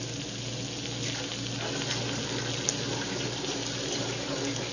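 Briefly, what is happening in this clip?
Pork sausage patties sizzling steadily in a frying pan.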